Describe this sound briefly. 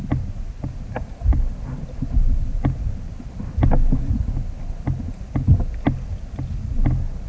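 Small kayak rocking on open water: a steady low rumble of wind on the microphone and water against the hull.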